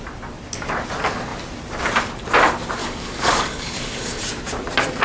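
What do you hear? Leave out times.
Sheets of paper being handled on a desk.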